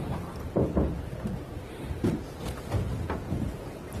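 A few short knocks and clicks over quiet room tone: two close together about a second in, another a little after two seconds, then fainter ticks.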